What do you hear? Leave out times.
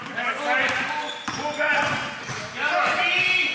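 A basketball dribbled and bouncing on a hard indoor court, with irregular sharp knocks, amid players' voices calling out.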